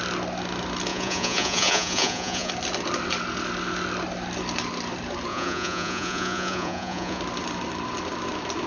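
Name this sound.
floor sweeper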